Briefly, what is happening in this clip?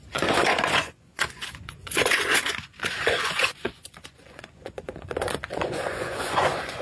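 Kraft paper and cardboard crinkling and rustling in irregular bursts with short pauses, as items are pressed into a cardboard shipping box lined with honeycomb kraft packing paper.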